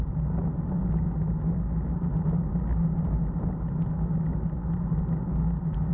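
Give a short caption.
Steady low rumble of wind buffeting a bicycle-mounted camera's microphone while riding, mixed with tyre noise on the asphalt and a few faint ticks.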